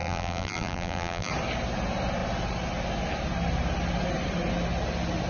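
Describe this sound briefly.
A heavy vehicle's engine running low and steady as it moves slowly.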